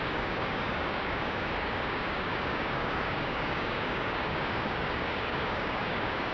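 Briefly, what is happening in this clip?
Steady loud rush of propeller and wind noise from a radio-controlled Maule model airplane flying under power, heard from a camera on its nose, with a faint steady hum from the motor underneath.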